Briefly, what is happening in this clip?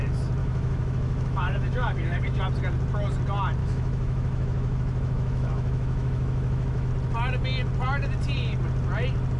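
A heavy truck's diesel engine droning steadily at cruising speed, heard from inside the cab.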